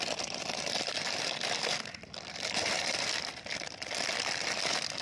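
Clear plastic film crinkling and rustling as hands pull it off a packaged toy, in three spells of crackling.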